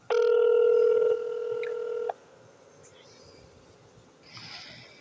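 Telephone ringback tone over a phone's speaker, a call ringing out unanswered: one steady two-second ring near the start, then a faint rustle and a soft tap.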